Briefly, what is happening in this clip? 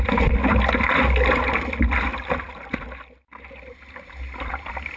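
Surf water rushing and splashing over a surfboard's nose, heard through a GoPro's waterproof housing mounted on it, with a steady low rumble underneath.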